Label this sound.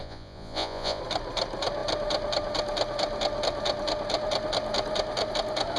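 sewing machine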